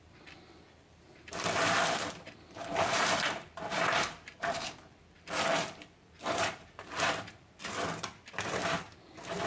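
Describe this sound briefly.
Frozen French fries poured from a plastic bag onto a parchment-lined baking tray.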